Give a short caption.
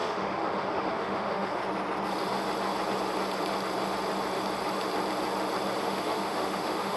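Monarch 18CY engine lathe running steadily, its geared headstock humming, while the carriage power-feeds a light five-thousandths cut along a stainless steel bar. A test cut for checking taper and headstock alignment.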